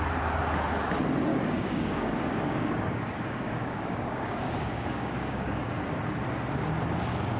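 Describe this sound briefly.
Fire truck idling amid street traffic.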